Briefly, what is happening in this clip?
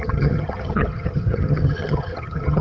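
Underwater rustling and knocks of a hand digging and fanning the sand.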